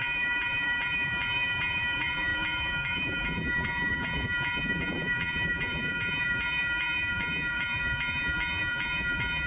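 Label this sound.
crossing bell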